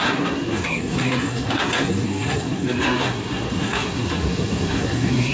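Diesel engines of log-loading hydraulic excavators running steadily, with sharp knocks of logs clattering in the grapple, the two loudest about one and a half seconds in.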